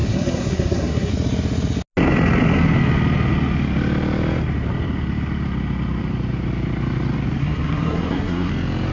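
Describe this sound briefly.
Four-stroke 250 dirt bike engines running and revving, the pitch rising and falling repeatedly, across three clips cut together.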